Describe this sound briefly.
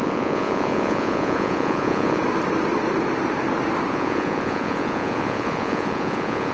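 Steady rush of water pouring over a low-head dam's spillway and churning in the whitewater below.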